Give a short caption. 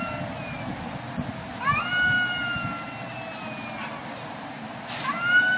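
Cats caterwauling in a fight: four long, drawn-out yowls, each sweeping up quickly.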